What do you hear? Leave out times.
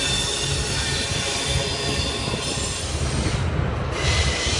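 Double-stack intermodal container freight train rolling past: a steady low rumble of wheels on rail, with high-pitched wheel squeal coming and going.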